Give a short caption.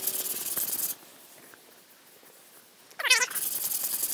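80-grit sandpaper on a hand sanding block, rubbed back and forth over cured body filler on a truck cab's steel panel.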